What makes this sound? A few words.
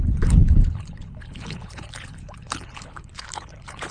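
wind and water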